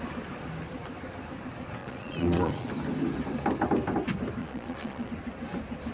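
PAZ 32054 bus engine idling at a stop with a steady low pulse. A short hiss of air rises about two seconds in, and a few sharp knocks of footsteps on the bus's entry steps follow about a second later.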